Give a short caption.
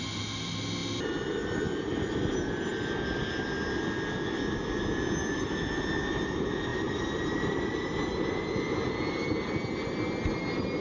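Three small jet engines on a go-kart starting up: a few clicks.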